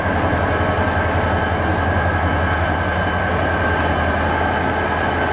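EMD GT26MC diesel-electric locomotive (South African Class 34-600) hauling coaches at low speed, its diesel engine running with a steady deep rumble. A steady high whine sits above it throughout.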